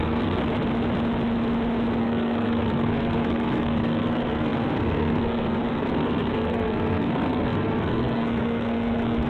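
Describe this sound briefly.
Motorcycle engine running at a steady cruising speed, its even hum under a loud, steady rush of wind and road noise.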